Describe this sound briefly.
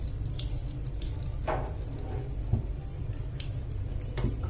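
Kitchen tap running into a sink while a cut lobster tail is rinsed under it and rubbed by gloved hands, with a few short splashes and knocks.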